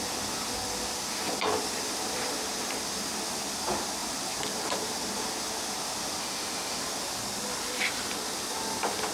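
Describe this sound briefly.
Steady background hiss with a few faint, scattered clicks of steel suturing instruments, a needle holder and tweezers, handling suture thread on a plastic dental model.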